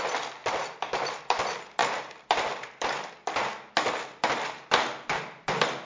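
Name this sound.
hammer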